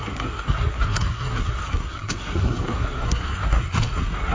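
Mountain bike rolling downhill over rough grass and mud: wind buffets the camera microphone in a low rumble, with several sharp knocks and rattles as the bike jolts over bumps.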